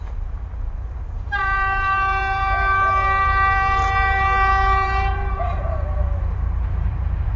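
SU46 diesel locomotive sounding its horn on approach: one long blast of about four seconds starting a second in, with a brief dip in pitch midway, over a steady low rumble.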